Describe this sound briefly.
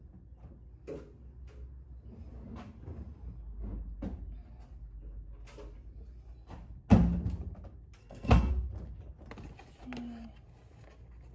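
Indoor handling noises: scattered clicks and knocks.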